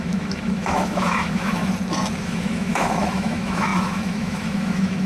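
Slotted metal spatula stirring macaroni in a non-stick kadhai: soft scraping in the pan with three sharp knocks of the spatula against the pan, over a steady low hum.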